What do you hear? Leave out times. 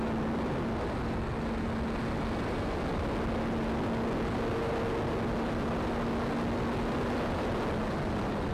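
RC model plane's engine and propeller running steadily under heavy wind rush on an onboard microphone.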